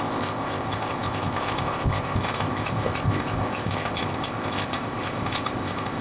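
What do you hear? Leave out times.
Metal wire whisk stirring melted gelatin in a glass Pyrex measuring jug, its wires ticking lightly and irregularly against the glass.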